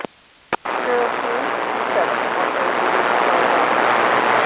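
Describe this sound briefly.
A VHF air-band radio transmission that is mostly static.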